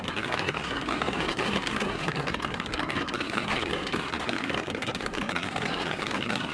Soundscapes > Nature
Sound of rain and hail from inside a parked minivan. Zoom H4N Silver Jack, Colorado